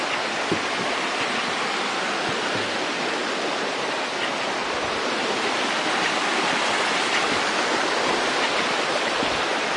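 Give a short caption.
Kimsey Creek, a small mountain creek, rushing steadily in an even, continuous wash of water noise, heard close up from the footbridge over it.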